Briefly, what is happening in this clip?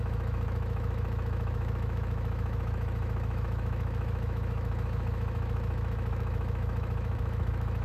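Diesel engine of a 1987 Case IH 845XL tractor idling steadily.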